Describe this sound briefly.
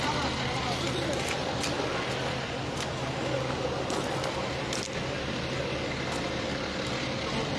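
Diesel engine of a fire-fighting water tanker truck running steadily, a continuous low drone with a faint steady whine over it. Voices come and go in the background.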